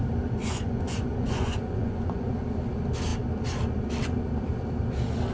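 Palette knife scraping acrylic paint across a palette in short strokes, three quick strokes about half a second in and three more a little before the middle, with fainter ones later, over a steady low room hum.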